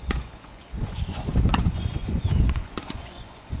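Tennis ball being struck and bouncing during a rally: a few sharp pops, the loudest about halfway through, over a low rumble.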